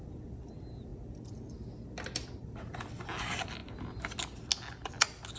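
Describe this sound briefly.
Handling noise of small plastic camera-mount parts and a packaging insert tray being pulled from a carry case.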